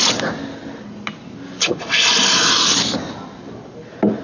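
Hand plane with a freshly sharpened iron, set for a light cut, taking fine shavings off a curly maple board: a stroke ends as the clip begins and another long hissing stroke of about a second starts about two seconds in. A few short knocks fall between the strokes, the sharpest shortly before the end.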